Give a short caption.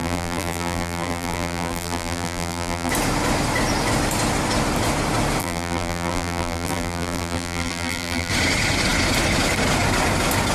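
Class 47 diesel locomotive's Sulzer twin-bank V12 engine idling steadily while the locomotive stands at the platform.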